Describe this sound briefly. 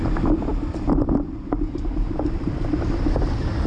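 Wind buffeting the microphone of a bike-mounted camera together with tyre and road rumble from a moving folding bike.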